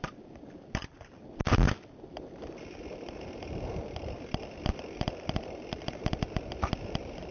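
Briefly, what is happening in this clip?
Mountain bike riding along a dirt trail: a steady rolling rush of tyres on dirt, broken by frequent sharp clicks and knocks as the bike rattles over bumps.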